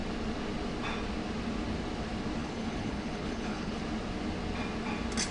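Steady hum of kitchen ventilation fans, with a few sharp clinks of dishes near the end.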